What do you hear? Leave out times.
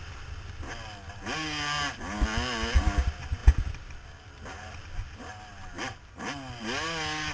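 Dirt bike engine revving up and down as it is ridden around a motocross track, its pitch rising and falling with the throttle. Heavy low thumps stand out several times.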